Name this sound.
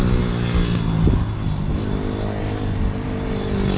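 racing engine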